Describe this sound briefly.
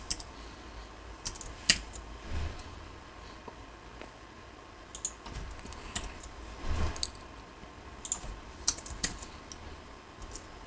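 Typing on a computer keyboard.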